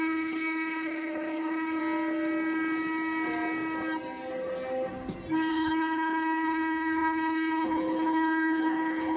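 AIDAdiva's ship horn sounding two long, steady blasts of about four seconds each, with a short break between them, as the cruise ship departs.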